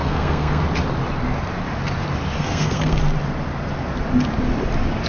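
Steady street traffic noise: a low engine hum from nearby vehicles.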